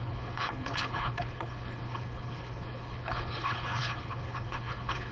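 A few sharp light clicks and short soft rustles, over a steady low hum.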